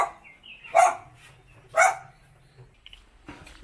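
A dog barking three times, about a second apart.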